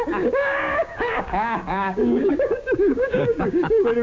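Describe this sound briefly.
A low steady hum with a couple of faint clicks.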